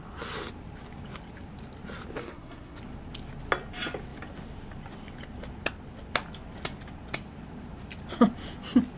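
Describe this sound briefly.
Close-miked mouth sounds of a person eating hot pot.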